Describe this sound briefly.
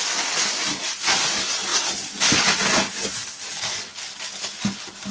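Plastic wrapping and a cardboard box being handled: irregular rustling and crinkling as the wrapping is pulled about, with a few sharp knocks.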